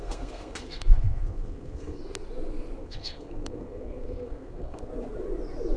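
Domestic pigeons cooing steadily, with scattered sharp clicks, a low thump about a second in and a brief high chirp near the middle.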